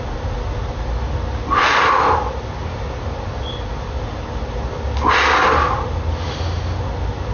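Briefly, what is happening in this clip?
A man's forceful exhalations during push-ups.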